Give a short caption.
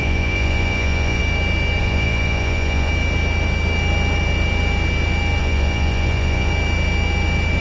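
Helicopter cabin noise: a steady low rotor and engine rumble with a constant high turbine whine.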